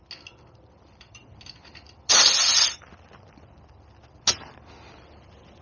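A few faint clicks, then a short burst of air hissing from a bicycle tyre valve as a dial pressure gauge is pressed on to take a reading, and a single sharp click about two seconds later.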